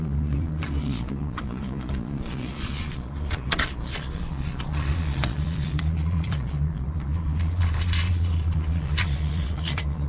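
A rubber serpentine belt being routed by hand over engine pulleys: scattered light scrapes and clicks, over a steady low hum.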